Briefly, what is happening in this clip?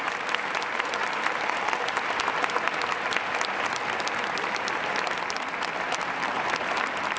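Large stadium crowd applauding: dense, steady clapping of many hands.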